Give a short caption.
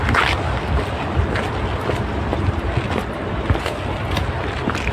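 Wind buffeting a handheld phone's microphone outdoors: a steady, fluctuating low rumble.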